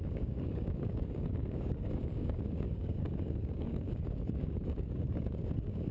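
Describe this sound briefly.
Touring motorcycle cruising at highway speed: a steady, loud low rumble of wind rushing over the microphone mixed with engine and road noise, unchanging throughout.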